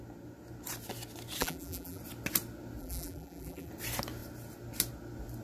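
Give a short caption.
Cardboard trading cards slid and flicked one by one off a hand-held stack: soft paper rustling with several short, sharp flicks spread through.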